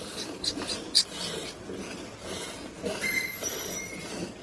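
Hand-milking a water buffalo: streams of milk squirting in quick, uneven strokes into a metal bucket of frothy milk. A brief high whistle sounds about three seconds in.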